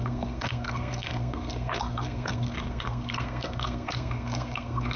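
A person chewing a bite of Red Vines red licorice: faint, irregular soft clicks and smacks of chewing.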